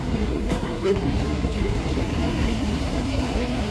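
City street ambience: a steady low rumble of traffic with faint scattered voices.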